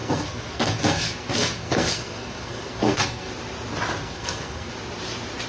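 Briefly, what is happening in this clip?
Plastic dustpan scraping and knocking against the sheet-steel inner panel of a Vendo 81 vending machine door as rotten insulation is scooped out.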